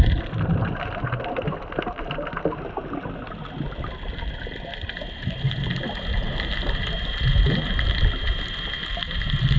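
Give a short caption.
Underwater sound picked up by a camera below the surface.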